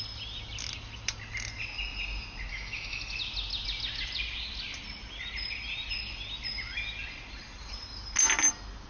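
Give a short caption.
Small birds chirping and trilling.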